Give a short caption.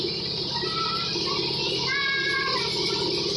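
Steady drone and high hiss of rice-mill machinery running, with short chirps breaking in a few times.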